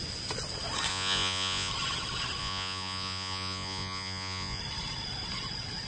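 Steady background hiss with a constant thin high-pitched tone, and a knock at the start plus a few faint clicks and rustles about half a second in as the camera is handled.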